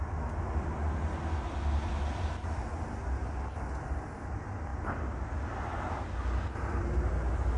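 A vehicle driving slowly on a snow-covered road, a steady low rumble of engine and tyres on snow.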